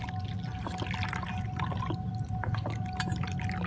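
Milk pouring and splashing from a steel mug into semolina in a steel bowl, with a spoon clicking against the bowl as the mixture is stirred. A faint steady hum sits underneath.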